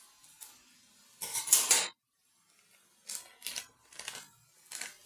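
Plastic wrapping crinkling and rustling as it is pulled off a ham, in a few short bursts. The loudest and longest comes about one and a half seconds in and cuts off suddenly, followed by four shorter crinkles.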